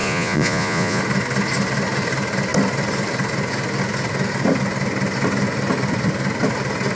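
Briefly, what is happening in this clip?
Small crawler bulldozer's diesel engine running steadily.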